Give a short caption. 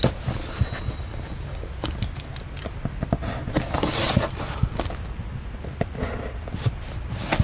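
Sheets of paper, a clear plastic ruler and a pen being handled and repositioned: scattered irregular taps and clicks with short rustles of paper.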